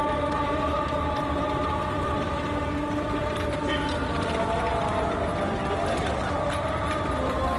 Pigeons and Adhan near Mosque
pigeons and Adhan in front of a Mosque in Istanbul